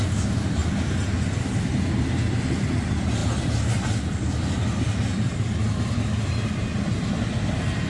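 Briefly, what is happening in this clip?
Union Pacific intermodal freight train's cars rolling past a grade crossing: a steady, loud, low rolling noise of steel wheels on rail.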